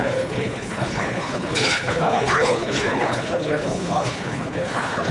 Köln Mülheim, Keupstr. - Kilim Restaurant
place revisited, 1 soup, 1 Lahmacun, as good as always...
(Sony PCM D50, Primo Em172)
Köln, Deutschland, 22 August